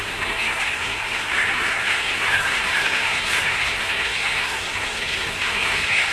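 Whole snakehead fish frying in hot oil in a wok: a steady sizzling hiss.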